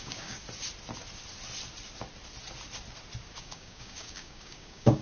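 A deck of tarot cards being shuffled by hand, with soft sliding and faint patter of the cards. Near the end come two sharp knocks close together.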